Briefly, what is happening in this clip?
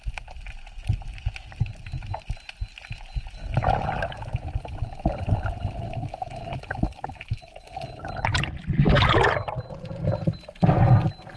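Underwater recording of water moving and gurgling around the diver, muffled and uneven.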